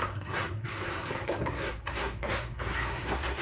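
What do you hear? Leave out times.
Water sloshing and dripping in a plastic washbasin as rubber-gloved hands scrub a laptop.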